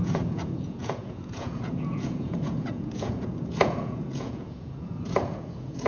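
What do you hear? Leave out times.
Kitchen knife chopping bitter gourd on a plastic cutting board.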